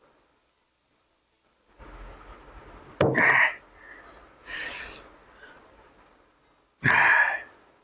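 A man reacting to a gulp of neat vodka: heavy breathing, then a loud strained cry about a third of the way in with a sharp knock of the glass set down on the table, a hissing breath out, and a second loud cry near the end, all from the burn of the spirit.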